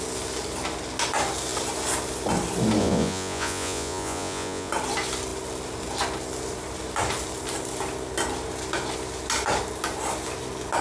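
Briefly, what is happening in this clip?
A steel ladle stirs and scrapes sliced shallots, dried red chillies and curry leaves frying in oil in an aluminium kadai.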